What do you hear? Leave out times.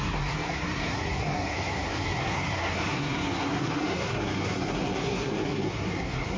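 JCB 3DX backhoe loader's diesel engine working the front loader, its revs rising and falling as the bucket lifts and tips sand into a dump truck.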